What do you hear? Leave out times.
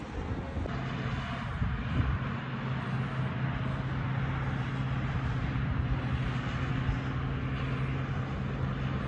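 Wind and road noise from riding a road bike, a steady rushing haze.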